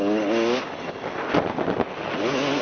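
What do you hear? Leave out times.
KTM 250 SX two-stroke motocross engine revving hard and backing off in repeated surges, its pitch climbing and dropping.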